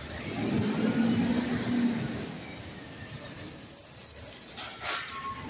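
Garbage truck's engine running close by, swelling to a steady low drone for about a second and a half near the start, then easing back.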